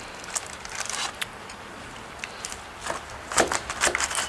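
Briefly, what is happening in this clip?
A long knife cutting through a rack of smoked baby back ribs on aluminium foil: faint scattered crinkles and scrapes of the foil.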